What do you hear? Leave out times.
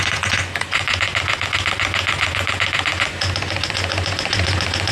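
Fast typing on a Chilkey ND75 aluminium mechanical keyboard fitted with Gateron EF Dopamine Blue linear switches.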